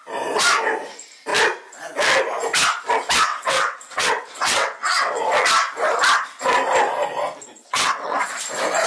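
Dog barking over and over in short barks, roughly two a second, with an especially sharp bark about eight seconds in.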